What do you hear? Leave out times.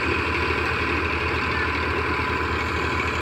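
Eicher tractor's diesel engine running steadily, driving a Vijay threshing machine through its power take-off; the thresher's drum adds an even, continuous noise over the engine as dry crop is fed in.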